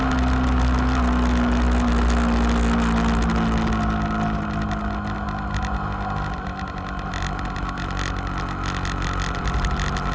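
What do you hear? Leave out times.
Motorcycle engine running at highway cruising speed, with heavy wind rush on the microphone.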